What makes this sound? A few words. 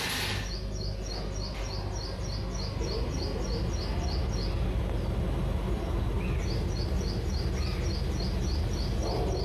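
chirping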